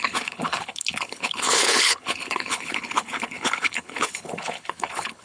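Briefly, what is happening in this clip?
Close-miked eating of instant ramen with tuna and mayonnaise: wet chewing and mouth clicks.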